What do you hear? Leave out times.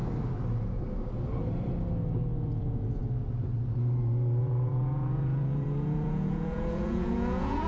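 Car engine heard from inside the cabin while lapping a circuit.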